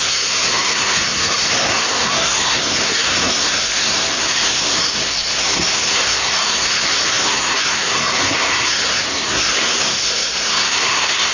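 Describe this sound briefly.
Freight train's coal hopper cars rolling past close by: a steady rush of steel wheels on rail, with occasional knocks from the wheels and a faint high squeal at times.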